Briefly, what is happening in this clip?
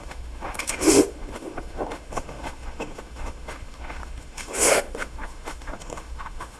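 Close-up eating sounds of spicy bibim noodles (wheat somyeon and Chinese glass noodles) being slurped and chewed, with a handful of short loud slurps.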